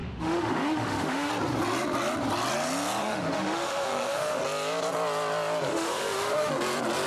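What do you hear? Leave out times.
A rock bouncer's LS V8 engine revving hard on a steep dirt hill climb, its pitch swinging up and down again and again as the throttle is worked.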